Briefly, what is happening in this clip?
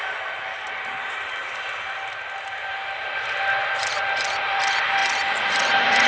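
Boeing 787 Dreamliner's twin jet engines at high power during its takeoff roll on a wet runway: steady whining fan tones over a rushing roar that grows louder as the jet passes.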